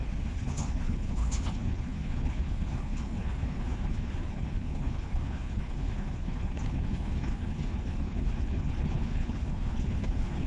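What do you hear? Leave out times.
Renfe series 470 electric multiple unit running, heard from on board: a steady low rumble of wheels on track.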